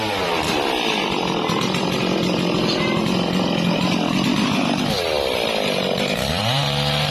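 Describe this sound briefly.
Stihl MS440 two-stroke chainsaw bucking a felled log, revving up and dropping back again and again, its engine pitch rising and falling with each cut.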